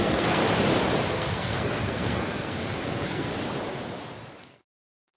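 Small sea waves breaking and washing up on a sandy shore, a steady surf hiss. Near the end it fades out into a moment of complete silence.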